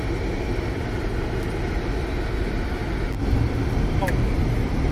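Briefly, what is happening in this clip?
Road noise inside a car's cabin at highway speed: a steady low rumble from the tyres and engine.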